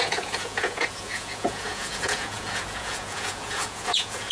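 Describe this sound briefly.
Small clicks and scrapes of a screwdriver working the handle screws out of a Roberts R747 radio's case.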